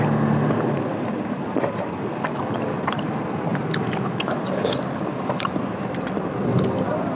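A person chewing a mouthful of rice and pork curry close to the microphone: scattered soft wet clicks and lip smacks over a steady background hiss.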